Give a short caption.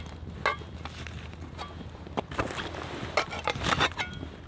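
Campfire crackling while a metal shovel pokes, scrapes and clinks against the burning logs and the stones of the fire ring.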